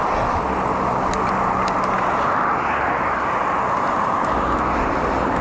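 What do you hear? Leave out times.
Steady rush of wind and tyre noise on a camera mounted on a moving road bike.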